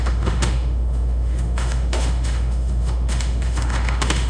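A deck of tarot cards shuffled by hand, with a few short card flicks and slaps as cards are drawn and laid on the table, over a steady low hum.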